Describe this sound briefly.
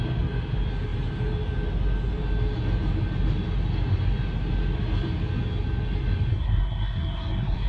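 Freight train of tank cars and autorack cars rolling past a level crossing, its wheels and cars making a steady rumble. A few faint steady high tones sit over the rumble.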